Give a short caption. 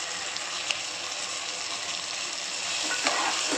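Onion-tomato masala sizzling steadily in hot oil in an aluminium pressure cooker while roasted green gram is stirred in with a metal slotted spatula.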